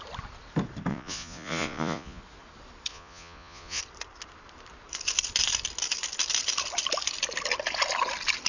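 Clicks and knocks of a small fish being handled and unhooked. About five seconds in, water splashes and trickles as the fish is let back into the river.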